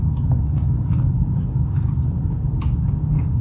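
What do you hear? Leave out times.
A person chewing food close to the microphone: scattered wet mouth clicks and smacks over a steady low hum.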